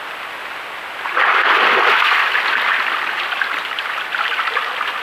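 Water splashing as a black bear moves in a shallow pool, a sudden splash about one and a half seconds in that fades into quieter sloshing and dripping.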